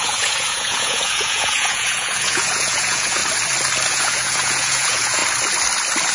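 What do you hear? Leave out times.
Small creek running steadily over rocks, a continuous rushing and trickling of water.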